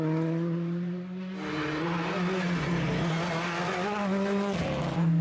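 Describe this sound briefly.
Rally cars driven flat out one after another, their engines revving up through each gear and dropping at every shift and lift.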